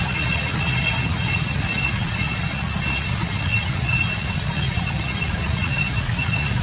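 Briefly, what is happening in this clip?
Steady low rumble of a vehicle engine idling.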